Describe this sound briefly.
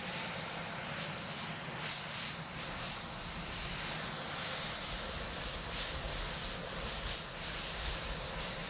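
Marine One, a Sikorsky VH-3 Sea King helicopter, running on the ground: a steady high turbine whine over a broad rushing roar from its twin turboshaft engines and turning rotors.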